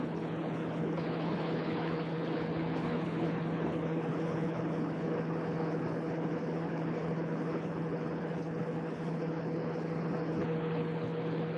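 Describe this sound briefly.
Steady drone of industrial plant machinery in a machine shop: a constant low hum with a steady higher tone over a broad rushing noise, unchanging throughout.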